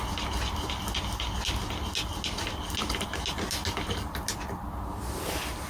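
Handmade wooden finger engine pumped by hand: its lever, connecting rod and flywheel crank give irregular light clicks and knocks, about two a second. The clicks stop about four seconds in as the engine is let go.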